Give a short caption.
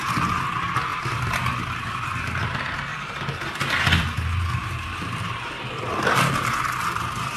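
Toy safari jeep running on its own along a snap-together plastic track, its small motor whirring steadily while the wheels rattle over the track segments. A few sharp knocks break in along the way.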